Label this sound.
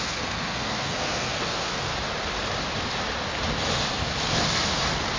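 waves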